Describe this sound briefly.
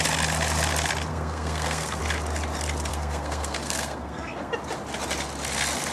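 Domestic hens clucking and pecking at grain in a bowl riding on a toy remote-control car, their beaks tapping in scattered clicks.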